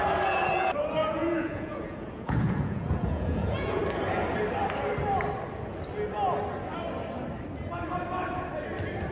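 Volleyballs being hit in a large echoing gymnasium: sharp ball strikes, with the crowd cheering and shouting for a point just after the start, the cheer cut off abruptly before a second in. After that, more ball hits and players' shouts through the next rally.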